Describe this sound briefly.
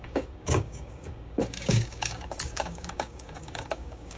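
Irregular small clicks, taps and knocks from hands handling a 5G router's plastic housing and its wiring on a desk during a soldering repair, a few sharper knocks standing out among lighter clicking.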